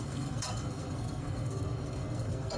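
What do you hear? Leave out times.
Metal ladle clinking and scraping against a wok while fried rice is stir-fried.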